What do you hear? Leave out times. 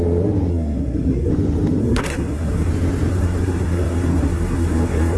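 Motorcycle engine running on the move, its pitch rising and falling several times as the revs change.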